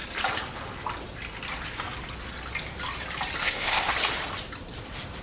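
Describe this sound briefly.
Wet cotton cloth being lifted and squeezed out by hand over a metal bowl of rinse water, with irregular splashes and trickles of water falling back into the bowl.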